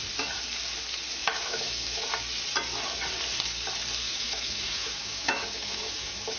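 Sliced onions sizzling steadily in hot pan drippings left from searing pork ribs in a skillet. A few short, sharp clicks come from a hand spice grinder being twisted over the pan.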